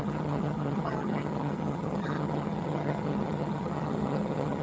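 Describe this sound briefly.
Steady low rumble of running fire apparatus engines and pumps, with a faint steady whine above it. Indistinct distant voices come and go.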